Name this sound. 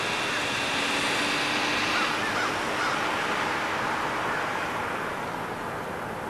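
crow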